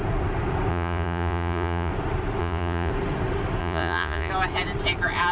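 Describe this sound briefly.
Steady road noise from the tyres and air inside the cabin of a Tesla Model X electric SUV cruising at highway speed.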